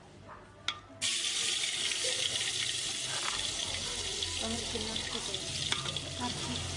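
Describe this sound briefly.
A hot tempering ladle (tadka) lowered into an earthenware pot of curry.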